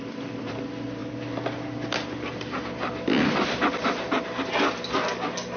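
A dog panting rapidly close to the microphone, starting about three seconds in, over a steady low hum, with a single click a little earlier.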